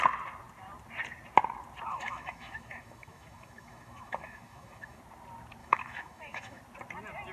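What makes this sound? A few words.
pickleball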